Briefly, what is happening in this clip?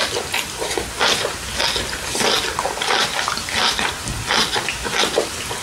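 A person chewing crunchy kimchi close to the microphone.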